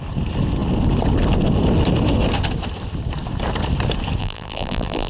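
Mountain bike running down a rough trail: a steady low rumble of tyres and wind, with loose rattling clicks and knocks from the bike over bumps.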